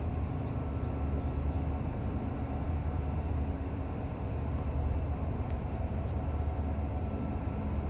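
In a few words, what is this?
towboat engine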